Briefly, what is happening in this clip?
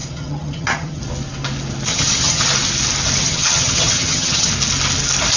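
Mini chicken skewers sizzling in a frying pan.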